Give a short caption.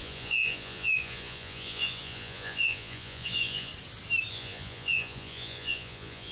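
Pine grosbeaks calling.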